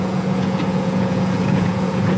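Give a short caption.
Hyundai crawler excavator's diesel engine running steadily with a constant low drone while the machine digs into a rocky hillside, with scattered knocks of the bucket against rock and stones.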